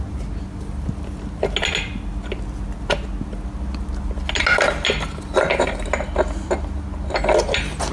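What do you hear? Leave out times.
Scooter gearbox cover being worked by hand onto the transmission housing and into the gear teeth: irregular metal clicks and knocks as it is pushed and shifted into place, with a faint steady hum underneath.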